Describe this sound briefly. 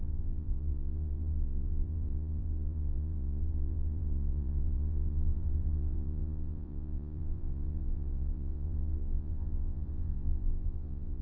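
Steady low rumble of tyre and road noise heard inside a car moving along a highway.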